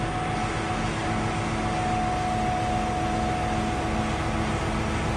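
Steady machinery running: an even drone with a held whine and a lower tone that pulses in an even rhythm.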